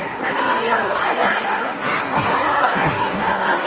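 A crowd of people chattering, many overlapping voices with children's high voices among them, steady throughout with no one speaker standing out.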